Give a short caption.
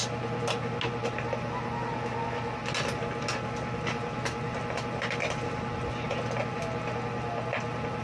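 Irregular clicks and light ticks of thin aluminium drink-can pieces being pressed and worked together by hand as a cut can section is pushed inside another, over a faint steady hum.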